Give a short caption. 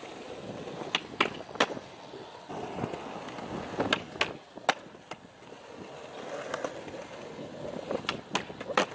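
Skateboard wheels rolling on concrete and asphalt, broken by many sharp clacks of the board popping and landing.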